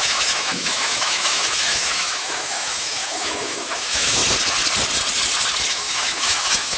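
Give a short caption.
Compressed-air blow nozzle sending a continuous, loud hissing jet of air into the dusty interior of an anesthesia machine, the hiss wavering a little as the nozzle is moved around the circuit boards and pump.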